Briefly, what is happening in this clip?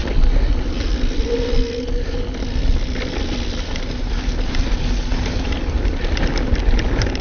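Mountain bike being ridden along a dirt trail: wind rumbling on the microphone and tyres running on the dirt, with many sharp clicks and rattles from the bike over the bumps.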